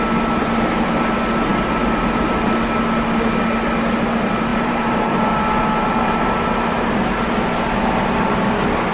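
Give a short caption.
JR Kyushu 811 series electric train running at a steady speed, a continuous rolling rumble with several steady humming tones over it.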